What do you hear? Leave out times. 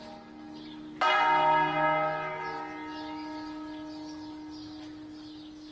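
A concerto of five rope-rung church bells on swinging wheels (largest bell E-flat, cast 1890–1950 by Barigozzi, Ottolina and De Poli) ringing a solemn festive peal: a dense run of overlapping strikes.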